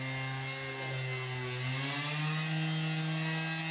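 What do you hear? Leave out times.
Handheld electric marble cutter running and cutting marble floor tile, a steady motor whine.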